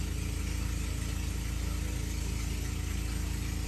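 An engine running steadily, a loud low rumble with an even pulse.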